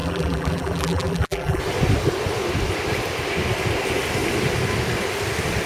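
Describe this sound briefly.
Wind rumbling on the microphone, with faint voices in the background.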